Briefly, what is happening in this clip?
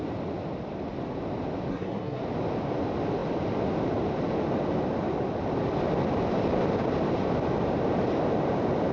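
Suzuki GSX650F motorcycle riding at road speed, heard as a steady rush of wind over the microphone with the engine underneath.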